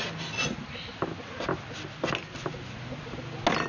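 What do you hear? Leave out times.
Steel cleaver chopping through dried squid onto a wooden cutting board: a string of sharp knocks of the blade on the board.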